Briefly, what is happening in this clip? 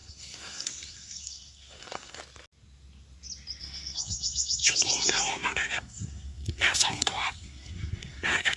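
Birds calling in scrubland, the calls of Chinese francolins lured by a decoy speaker.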